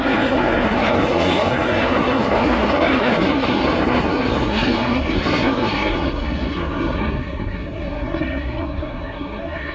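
Aircraft passing overhead: a steady engine drone that slowly fades away.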